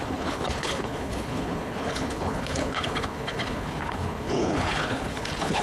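Tackle-handling noise from landing a small pike: scattered light clicks and ticks, with a short rushing, splash-like noise about four and a half seconds in.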